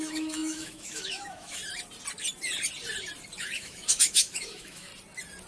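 Several budgerigars chattering in a cage, a run of short high chirps and warbles with a few sharper, louder calls about four seconds in.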